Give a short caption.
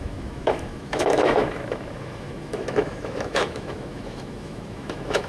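Hands handling the figure and its plastic packaging.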